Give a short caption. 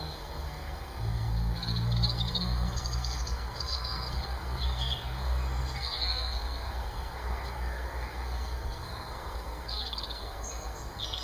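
Garden birdsong: small songbirds chirping and trilling again and again.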